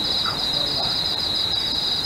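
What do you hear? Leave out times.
Steady high-pitched chorus of night insects, a continuous trill with a fast, even pulse.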